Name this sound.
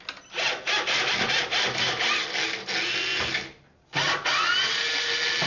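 cordless drill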